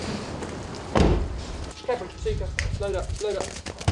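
A car door on a Mitsubishi Shogun 4x4 shut once with a single loud thud about a second in. Quieter voice-like sounds follow.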